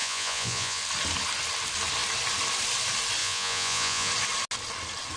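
Onion, ginger-garlic paste and ground spices sizzling in hot ghee in a pot while being stirred with a slotted spoon: a steady frying hiss. It cuts out for an instant just under four and a half seconds in.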